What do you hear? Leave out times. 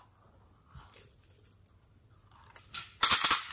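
Separate handling noises as slime ingredients go into a glass bowl.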